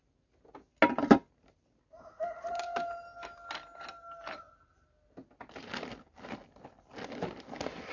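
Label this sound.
rooster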